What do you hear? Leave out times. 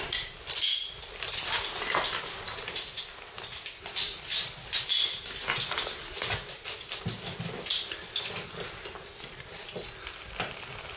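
Metal caving gear (carabiners and other hardware on a caver's harness) clinking and clanking irregularly, with scuffing and rustling as the caver handles the rope and moves over rock.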